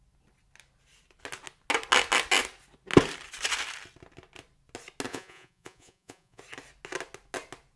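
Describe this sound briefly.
Rubber balloon and foam beads being handled.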